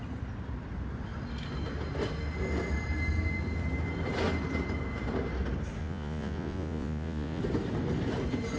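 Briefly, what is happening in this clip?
New York City subway train rolling slowly through yard curves and switches, its wheels squealing in high tones that come and go over a low rumble. The rumble grows louder as the train draws close, with a few knocks from the wheels over the track.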